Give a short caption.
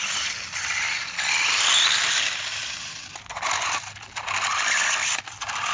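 Brushless RC snowmobile's rear track and gear drive whirring and clattering as it is driven, the noise surging and dropping out again and again with the throttle.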